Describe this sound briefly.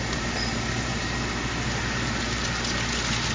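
Steady low hum and hiss of a street-food flat-top griddle station.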